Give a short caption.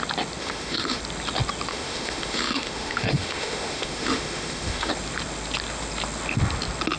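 Horses crunching carrots close up, an irregular run of sharp bites and crunches. A few low thuds come in between.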